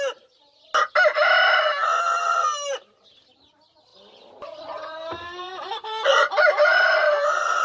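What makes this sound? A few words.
rooster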